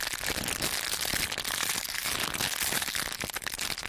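Close-up crinkling and crackling of a foil blind-bag wrapper being worked open by hand right at the microphone, a dense, unbroken crackle.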